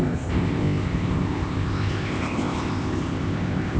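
Steady road traffic noise from a city street, with cars and motorbikes passing.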